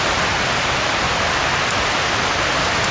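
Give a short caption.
Steady, even hiss of background noise.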